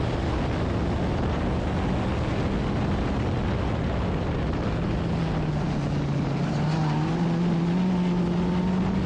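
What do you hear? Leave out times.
Open-wheel formula race car engine at racing speed, heard from the cockpit under a dense rush of wind and tyre noise.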